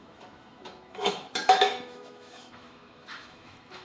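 Ceramic cups and dishes clinking and knocking as they are handled and set down: a quick cluster of sharp clinks with a short ring about one and a half seconds in, then a couple of lighter taps.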